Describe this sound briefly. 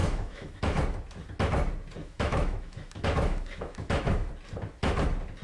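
Reloading press worked stroke after stroke with a case stretcher in the die, lengthening a .45-70 brass case: a few light knocks.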